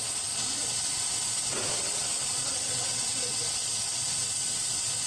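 Two TIG welding arcs burning at once on an aluminium tank seam, giving a steady electric buzz with a hiss over it, and a brief clatter about one and a half seconds in.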